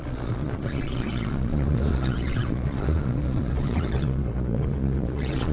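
Steady low rumble of wind buffeting the microphone on a boat at sea, with the wash of choppy water and a few faint, brief splashes.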